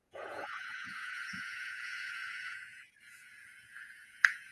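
A sudden steady hiss of noise, mostly high in pitch, that lasts about two and a half seconds and then drops to a fainter hiss, with one sharp click near the end.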